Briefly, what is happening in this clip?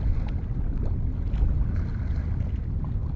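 Wind buffeting the microphone over open sea: a loud, uneven low rumble, with a few faint clicks.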